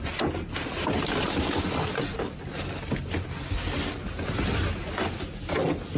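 Rummaging through trash: cardboard, plastic bags and a stiff sign board rustling and knocking as they are shifted about, with a string of sharp irregular knocks.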